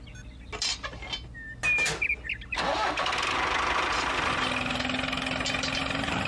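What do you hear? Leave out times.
A few sharp knocks of toy parts being set down.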